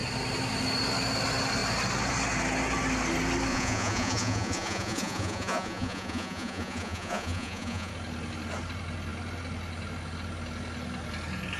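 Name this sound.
dump truck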